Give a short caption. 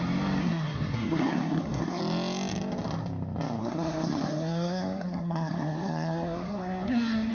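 Rally car engines revved hard through a hairpin. The engine note keeps climbing and dropping as the drivers brake, change down and accelerate away.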